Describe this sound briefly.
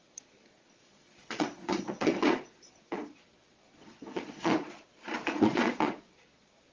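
A cat knocking over and batting a cardboard Quaker Oats canister around inside a storage bin: clusters of knocks and rattles.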